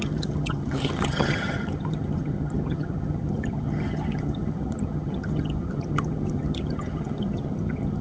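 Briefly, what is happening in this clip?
Steady low rush of river current swirling around a wading angler's legs.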